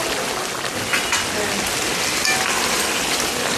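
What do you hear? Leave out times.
Prawn curry in coconut milk sizzling steadily in the pan as it finishes cooking, with a few light clicks of a utensil against the pan.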